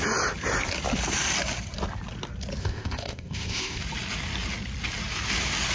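A plastic carrier bag rustling and crackling as a hand rummages in it for meat, with faint chewing from a dog eating meat scraps.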